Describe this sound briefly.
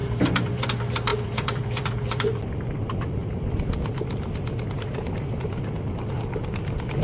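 Hand priming pump on a Daewoo forklift's diesel fuel system being worked to bleed out air.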